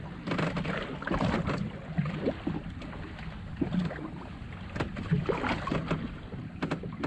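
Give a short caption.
Small wooden fishing boat drifting at sea: water slapping against the hull, with scattered knocks and clatter on board and a few faint voices.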